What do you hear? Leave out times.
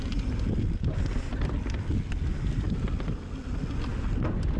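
Wind buffeting the microphone over the clatter and rattle of a mountain bike riding down a dirt trail, with many short knocks from the bike over bumps.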